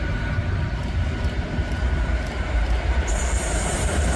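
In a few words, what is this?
train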